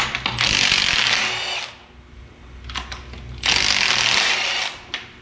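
Cordless power tool spinning a bolt on the cylinder head of a 12-valve Cummins, run in two bursts of about a second each, with light metal clicks of handling between.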